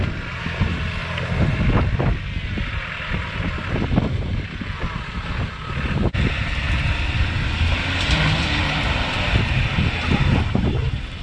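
Wind buffeting the microphone over the engines of Land Rover Defenders working as one tows another out of deep mud on a recovery strap. About two-thirds of the way through the sound cuts abruptly and a brighter hiss is stronger after it.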